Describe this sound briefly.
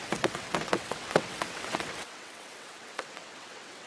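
Raindrops tapping irregularly on the ground blind over a steady patter of drizzle.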